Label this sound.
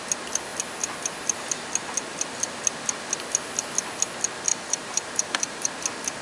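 pocket watch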